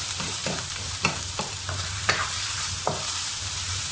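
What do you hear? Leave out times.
Sliced onions and sambal chilli paste frying in hot oil in a wok.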